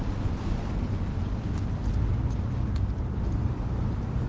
cold and stormy sunday, dry leaves of a bush rustling in the wind
the city, the country & me: march 17, 2013
Berlin, Germany, 17 March, 17:43